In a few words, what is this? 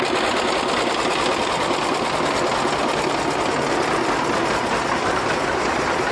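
tractor engine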